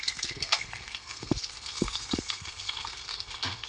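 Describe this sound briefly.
Tempering seeds, garlic and curry leaves sizzling and crackling in hot oil in a small aluminium pot, with a few sharper pops.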